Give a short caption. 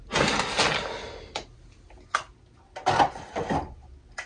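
Desk circulator fan being switched off.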